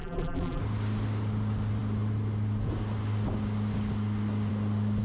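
Outboard motor of a fishing boat running at a steady cruising speed, a constant low drone, with wind on the microphone and the rush of water from the wake. It cuts in abruptly just after the start.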